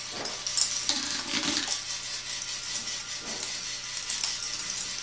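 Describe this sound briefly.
K'nex ball machine running: small balls clicking and rattling along the plastic tracks and lifts over a steady low hum.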